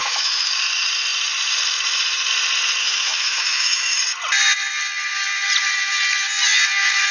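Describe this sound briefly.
Power tools cutting hardwood.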